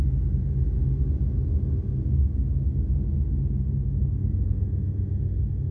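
Deep, steady, dark ambient drone: a low rumble that continues after the narration and eases off slowly.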